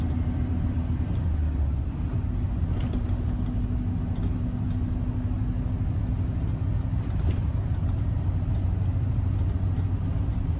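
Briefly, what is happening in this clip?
Cabin sound of a Mercedes-Benz O814 Plaxton Beaver 2 midibus on the move: the diesel engine's low drone with road and tyre noise.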